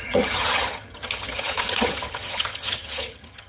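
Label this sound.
plastic wrap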